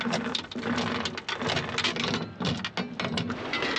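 Steel anchor chain hauled in by hand over a boat's bow roller, its links clinking and rattling in quick, irregular clicks.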